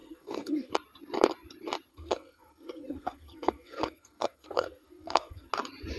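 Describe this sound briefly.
Wet chewing of soft, yogurt-soaked dahi vada.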